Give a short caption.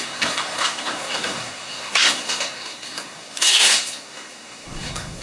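Cloth rustling and soft handling noises as a dark jacket and small cloth items are pulled and folded, with a few brief louder rustles.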